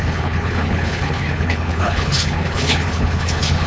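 Steady low hum of the ambulance's running equipment, with a few faint knocks and rustles as a fire extinguisher is picked up and handled.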